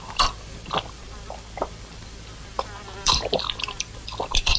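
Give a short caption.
A man eating beans greedily: a metal spoon clicking and scraping on a plate.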